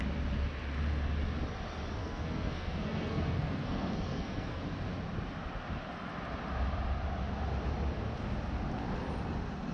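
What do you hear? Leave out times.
Road traffic: cars passing one after another on a wide multi-lane street, a steady wash of tyre and engine noise that swells and fades as they go by.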